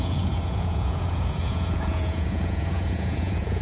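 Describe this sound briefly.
Engine of a Bombardier tracked snow groomer running steadily under load as it climbs a snowy slope, a constant low hum with the hiss of snow and tracks over it.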